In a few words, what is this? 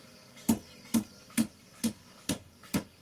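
mortar and pestle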